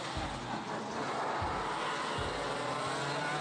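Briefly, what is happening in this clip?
Two-stroke engine of a junior gearbox racing kart at high revs, its note rising and falling in pitch as it goes through the corners and accelerates.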